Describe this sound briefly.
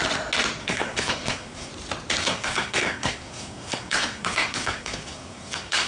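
Tarot deck being shuffled overhand by hand.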